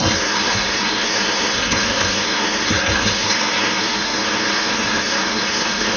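A few scattered computer keyboard keystrokes over a steady background hiss, the clicks falling within the first three and a half seconds.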